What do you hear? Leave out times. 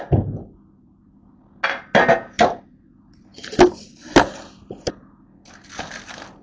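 Kitchen clatter as a metal sheet pan is set down and shifted on the counter: a run of sharp clanks and knocks.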